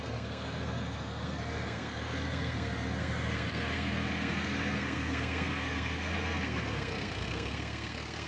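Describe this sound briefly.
Sonalika DI-50 RX tractor's diesel engine running steadily under load while tilling a flooded paddy field.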